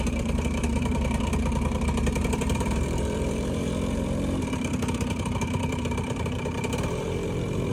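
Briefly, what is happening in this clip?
Motorcycle engine running amid steady road and traffic noise.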